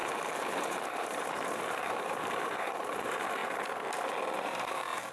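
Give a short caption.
Skateboard wheels rolling over smooth pavement, close to the microphone, making a steady gritty rolling noise.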